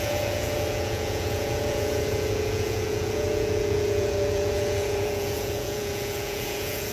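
Passenger boat's engines running under way: a steady drone and hum over a low rumble, growing a little quieter over the last few seconds.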